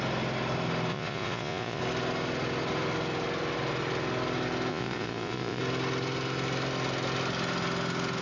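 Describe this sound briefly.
Fiat 1380 DT tractor's diesel engine running steadily and loudly, its pitch sagging slightly and recovering a couple of times.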